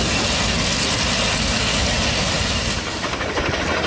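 Stationary threshing machine running steadily, belt-driven by a steam traction engine, with a dense, steady mechanical noise that eases slightly about three seconds in.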